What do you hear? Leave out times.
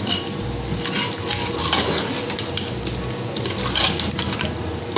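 Chicken and potato pieces sizzling in hot oil and masala in an aluminium pressure cooker while a metal spoon stirs them, scraping and clinking irregularly against the pot's bottom and sides. The stirring is bhunna, frying the meat and potatoes in the spice paste.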